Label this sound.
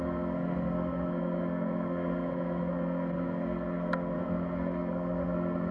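boat engine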